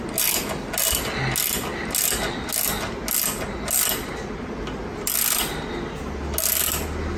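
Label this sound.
torque wrench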